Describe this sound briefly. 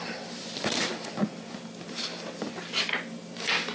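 Handling noise from a book being lowered and set aside: a few sharp knocks and taps among soft paper rustles.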